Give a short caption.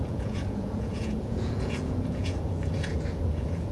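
Young mule deer buck chewing close by.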